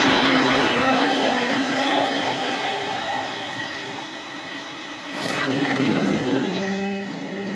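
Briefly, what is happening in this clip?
Scag Turf Tiger mower engine running.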